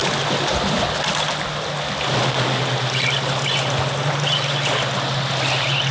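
Sea water washing against the rocks below the railing, with a steady low hum of a motorboat out on the water that grows a little stronger partway through. There is a single sharp click a little over half a second in.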